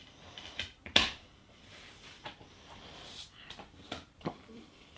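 A plastic Blu-ray case, its disc and card inserts being handled: a series of light clicks and taps, the sharpest just over half a second in, with soft rustling between them.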